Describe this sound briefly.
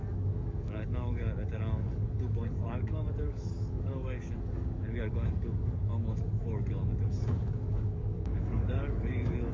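Steady low rumble of a van's engine and tyres on the road, heard from inside the cabin.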